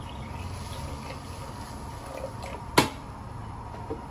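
Water poured from a jug into a steel pot of coconut milk, a steady splashing stream. A single sharp knock about three seconds in is the loudest sound.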